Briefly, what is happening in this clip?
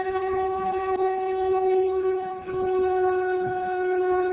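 Air horn of an Indian Railways goods train's electric locomotive sounding one long continuous blast as the train passes close. It begins on a single note.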